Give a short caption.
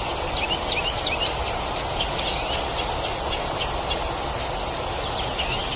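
Steady high-pitched chorus of insects.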